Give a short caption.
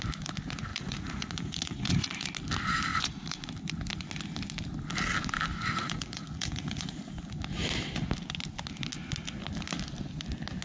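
Moose meat and fat frying in a cast-iron skillet over a wood fire, the fat rendering.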